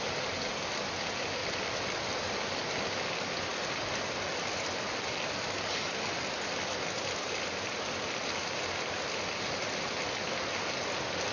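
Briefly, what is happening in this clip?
Steady rain falling, heard as an even hiss that does not change, with a few faint ticks now and then.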